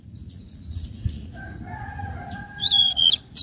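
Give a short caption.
Young, still speckled ('trotol') tledekan laut singing: bursts of quick, high whistled notes that rise and fall, broken by short pauses and a few sharp clicks.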